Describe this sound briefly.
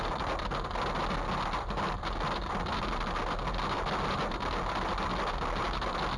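Hail and rain pelting the roof and windshield of a moving car, heard from inside the cabin as a loud, dense, unbroken clatter of countless small impacts.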